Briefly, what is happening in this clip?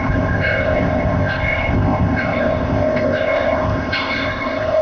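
Church bells pealing, several bells struck in turn with their tones ringing on, over a low background rumble.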